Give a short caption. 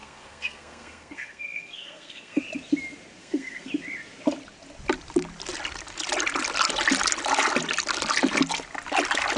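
Wooden paddle stirring liquid in a metal pot, with scattered knocks and splashes.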